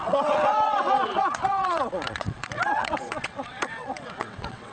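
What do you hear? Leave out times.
Footballers' voices shouting and cheering as a goal goes in.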